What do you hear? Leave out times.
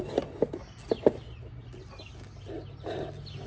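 Irregular clicks and knocks of metal parts being handled as a clutch master cylinder assembly and its linkage are fitted back through a car's firewall, over a low steady hum.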